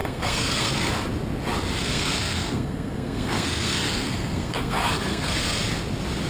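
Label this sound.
broom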